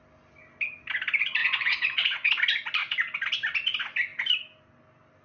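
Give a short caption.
Yellow-vented bulbul singing.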